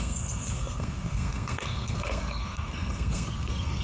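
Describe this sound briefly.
Outdoor ambience: a steady low rumble with faint bird chirps.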